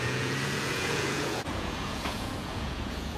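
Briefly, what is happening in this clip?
MAN heavy truck pulling a lowboy trailer loaded with an excavator, its diesel engine running steadily with road and tyre noise as it drives past.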